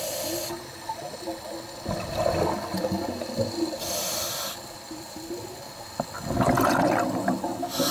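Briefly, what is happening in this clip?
A scuba diver breathing through a regulator: a hiss from the demand valve on each inhale.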